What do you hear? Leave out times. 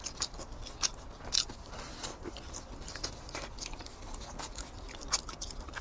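Close-miked chewing and biting of food: pan-fried buns and sausage being bitten and chewed.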